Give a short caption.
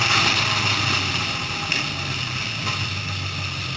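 Snowmobile engine running at low speed, its revs rising and falling in several swells.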